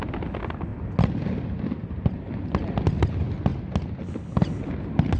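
Aerial fireworks display going off: an irregular string of sharp bangs and crackles, several a second, over a steady low rumble.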